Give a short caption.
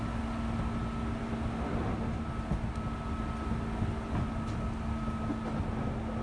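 Onboard running sound of a JR 205-series electric train motor car, MoHa 205-270, whose DC traction motors have outer cooling fans. The motor and gear whine holds steady tones that shift slightly in pitch, over a continuous rumble of wheels on rail.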